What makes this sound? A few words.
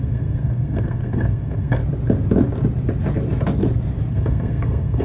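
room tone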